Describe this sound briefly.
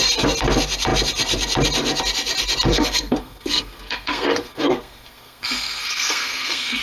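Stiff brush scrubbing an aluminium two-stroke engine case half in quick rubbing strokes, with long steady hisses of aerosol degreaser being sprayed onto it in between, cleaning oil and grime out of a crack before it is welded.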